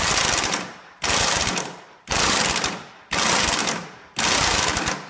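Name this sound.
impact wrench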